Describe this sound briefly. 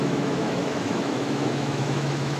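Steady mechanical hum of a generator and a fresh-air ventilation blower running, an even rush of noise with a low steady drone.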